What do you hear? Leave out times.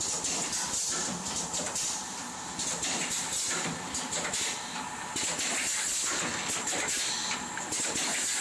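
GGS 110A plastic ampoule filling and sealing machine running.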